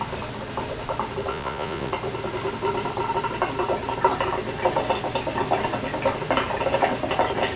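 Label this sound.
handling noise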